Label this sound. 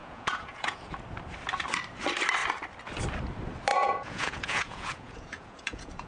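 plastic packaging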